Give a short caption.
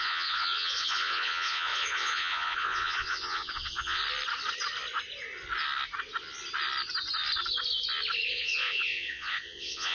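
Pond ambience: a dense chorus of frogs croaking.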